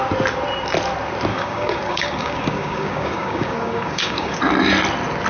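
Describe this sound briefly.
Two people eating rice and rajma curry with their hands: wet chewing and squishing, with fingers working rice on steel plates. Short clicks and smacks come at irregular moments.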